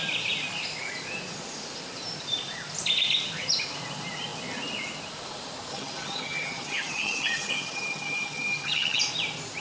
Frouzins, France - Birdsongs, wetland area Bidot park
Birdsongs in wetland area.